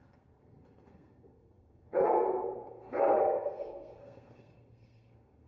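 A dog barking twice, about a second apart, each bark trailing off in a long echo through a large indoor riding arena.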